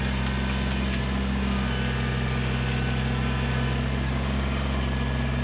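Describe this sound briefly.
Kubota BX23S compact tractor's three-cylinder diesel engine running steadily while the tractor works dirt with its front loader.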